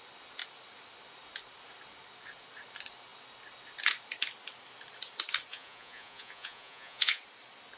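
Pencil scratching on paper in short, quick strokes, a few at first, then a busy cluster about four to six seconds in and a sharper pair near the end.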